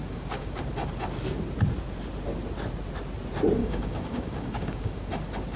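Fine-liner pen scratching on sketchbook paper in many short, quick strokes, faint, with one slightly louder rub about three and a half seconds in.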